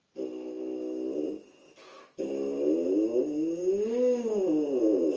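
A brass player buzzing into a tuba mouthpiece held on its own, without the instrument: a short steady buzzed note, then a longer, louder buzz that slides up in pitch and back down again like a siren.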